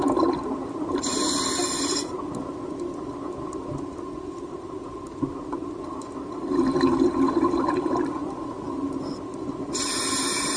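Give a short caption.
Scuba diver's breathing through a regulator, heard underwater.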